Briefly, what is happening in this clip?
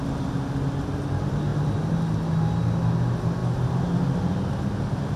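Motorboat engines running over rushing water and wind.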